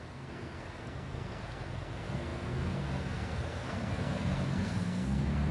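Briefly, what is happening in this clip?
Heavy-haul truck's diesel engine towing a multi-axle trailer loaded with a railway car, running at low revs under load.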